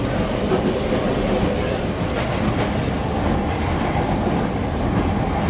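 Steady rumble of an E231-series electric commuter train heard from inside a motor car: wheels running on the track and car body noise, without marked changes.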